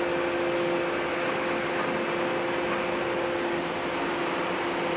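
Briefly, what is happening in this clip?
Hydraulic static pile driver running during a crane slewing test: a steady machine hum with a constant two-tone whine, typical of its hydraulic pump and drive.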